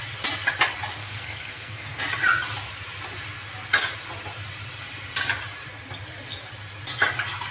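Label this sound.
fork in pan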